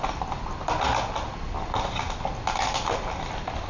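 Light, irregular clicks and rustles of a fishing lure and its plastic packaging being handled by hand, with a few clusters of small taps.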